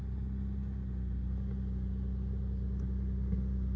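Jeep LJ's 4.0-litre inline-six engine running steadily at low revs in low-range crawl gearing, a constant low drone with no revving.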